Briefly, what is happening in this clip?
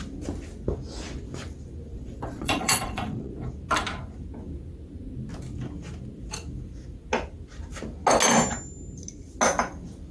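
Scattered clinks and clanks of steel hand tools and small engine parts being handled and set down on a metal workbench, at irregular intervals.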